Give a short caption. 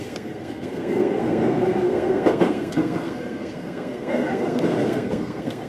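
Running noise heard inside a JR Central 373 series electric train as it pulls into its terminal station.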